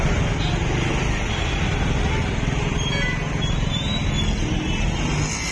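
Road traffic noise: a loud, steady rumble of vehicle engines running close by.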